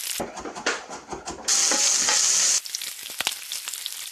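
Skin-on pieces of fish frying in a pan, the oil sizzling and spitting with dense crackles. For about a second midway the sizzle swells into a loud, steady hiss.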